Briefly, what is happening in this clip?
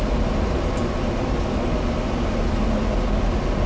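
Toei city bus heard from inside the cabin: a steady engine rumble and road noise, with the engine note rising and falling a few times as the bus pulls along and changes speed.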